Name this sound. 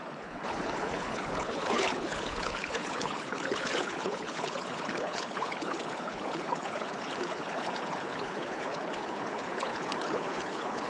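river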